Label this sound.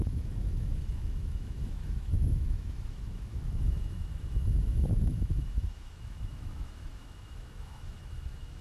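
horse hooves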